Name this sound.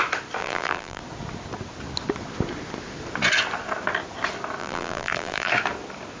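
cat toy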